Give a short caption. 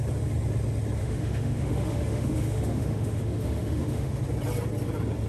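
DJ class diesel-electric locomotive running with a steady low drone as the train travels along.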